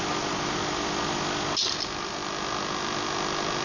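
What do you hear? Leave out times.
Hobby servo motors of a small robot arm humming steadily with a few steady tones as they hold position, with three sharp laptop touchpad button clicks.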